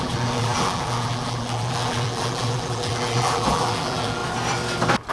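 A steady low motor hum with a hiss over it, holding level throughout and cutting off abruptly just before the end.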